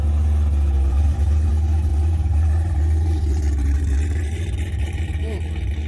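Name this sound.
car engine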